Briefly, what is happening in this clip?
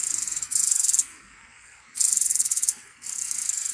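Tropical forest sounds.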